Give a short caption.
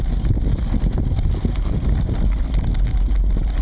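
Mountain bike riding over a rough woodland dirt trail, picked up by a camera mounted on the bike's seatpost: a steady low rumble from the tyres and wind with constant rattling and knocking as the bike jolts over the ground.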